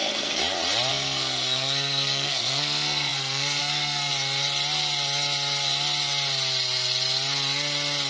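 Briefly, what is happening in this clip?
Stihl chainsaw cutting through a mahogany log. The engine pulls down under load into a lower, wavering note as the chain bites.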